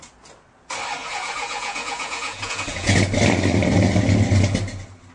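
1969 Dodge Charger R/T's 440 V8 cold-starting: a few light clicks, then the starter cranks from about a second in, and the engine fires about three seconds in with a loud burst of revs. The sound drops away abruptly near the end.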